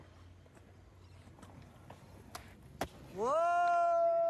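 Skateboard wheels rolling on concrete, then a sharp clack of the board about three seconds in, followed by a loud, long, held shout that rises in pitch at its start and then holds steady.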